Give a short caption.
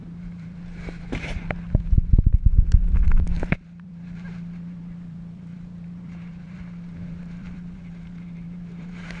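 Choppy water slapping against a kayak and washing over a low-mounted waterproof camera housing.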